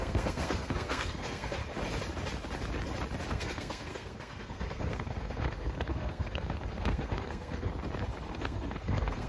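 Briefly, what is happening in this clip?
Express passenger train running at high speed, heard from an open window: steady wheel-on-rail clatter and rumble of the coaches, with wind buffeting the microphone.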